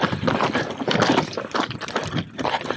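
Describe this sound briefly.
Enduro mountain bike riding downhill over rough ground: a dense, irregular clatter of knocks and rattles.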